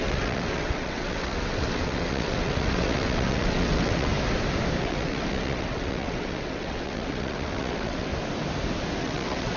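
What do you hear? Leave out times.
Ocean surf breaking and washing steadily, with wind rumbling on the microphone.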